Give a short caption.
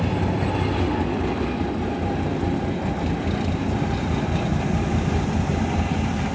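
D12E diesel locomotive passing.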